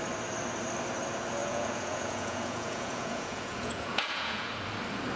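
CNC lathe turning a steel shaft under flood coolant: steady machining noise with coolant spray hiss and a thin high whine, and one sharp tick about three and a half seconds in.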